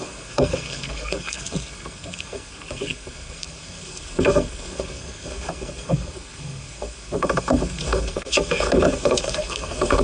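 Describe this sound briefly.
Irregular knocks, clicks and rustles from handling gear and a fish aboard a plastic fishing kayak. They come in bursts with quieter stretches between.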